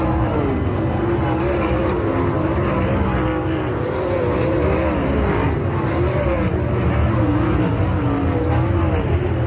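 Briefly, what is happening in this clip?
Winged dirt-track sprint cars racing on the oval, their V8 engines running hard at high revs. The loud, continuous engine noise wavers up and down in pitch as the cars go around.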